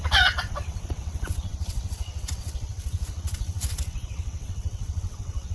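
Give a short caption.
Wild jungle chicken hen clucking in a quick run.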